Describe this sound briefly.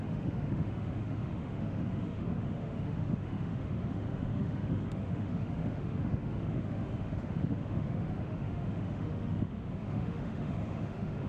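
Water discharging through a dam's open gates and crashing into the pool below: a loud, steady rush of churning whitewater, deepest in the low range.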